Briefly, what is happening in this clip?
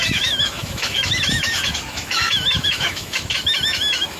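Little egret nest with chicks: rustling and thumping of the twig nest and wing flaps.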